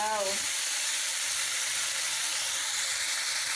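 Slices of spice-marinated beef frying in a little hot oil in a pan, a steady sizzle.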